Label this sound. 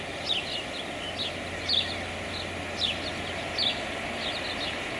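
train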